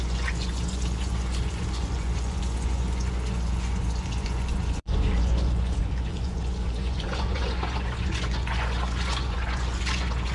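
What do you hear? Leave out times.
Tap water running and splashing into a stainless-steel bowl while hands rub and squelch raw chicken pieces in it.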